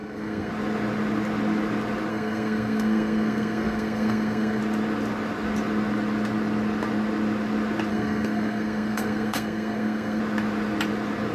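A steady mechanical hum from a running motor, with two sharp clicks about eight and a half seconds in.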